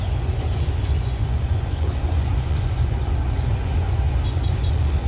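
Outdoor ambience: a steady low rumble, growing slightly louder, with a few faint bird chirps.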